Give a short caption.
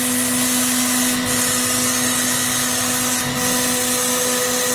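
CNC router spindle running with a steady whine as its cutter mills a white plastic sheet, with a few faint ticks.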